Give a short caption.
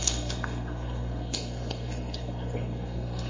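A metal spoon lightly clinking and scraping in a bowl during a meal, a handful of faint separate clicks over a low steady room hum.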